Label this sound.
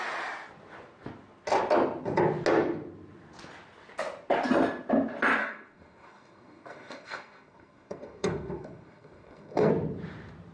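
clecos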